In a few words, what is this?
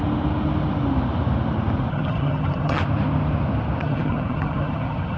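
freight train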